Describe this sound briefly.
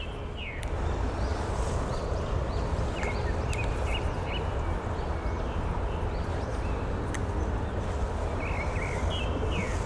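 Outdoor ambience by a trout stream.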